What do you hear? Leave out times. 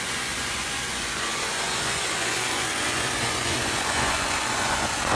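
Homemade spark-gap Tesla coil with a salt-water capacitor and water top load running continuously, its spark discharge giving a steady harsh buzzing noise.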